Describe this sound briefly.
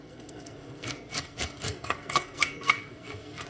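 A kitchen knife blade scraping along a fish's skin in quick repeated strokes, scaling the fish.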